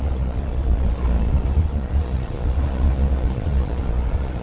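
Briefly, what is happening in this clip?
A Docklands Light Railway train running across an elevated bridge, heard as a steady low rumble.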